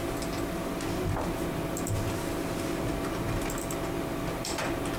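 Scattered computer keyboard taps and mouse clicks, a few at a time and unevenly spaced, over a steady low hum.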